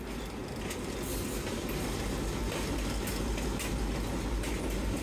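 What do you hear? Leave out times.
Excursion train rolling along the track: a steady low rumble with irregular sharp clicks as the wheels cross rail joints.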